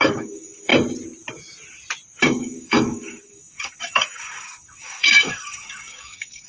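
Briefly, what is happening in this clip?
A steel bar jabbing and chipping at packed mud around a tracked excavator's undercarriage roller, each stroke a sharp metallic clink with a short ring as the bar hits the steel.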